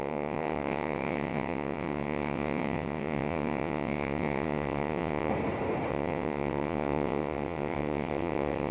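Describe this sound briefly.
Electric commuter train (KRL) running at speed, heard from inside the carriage: a steady rumble of wheels on rail and car body noise, with a faint steady high tone over it.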